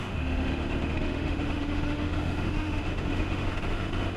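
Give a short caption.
Harley-Davidson Iron 883's air-cooled V-twin engine accelerating at full throttle, its pitch climbing steadily.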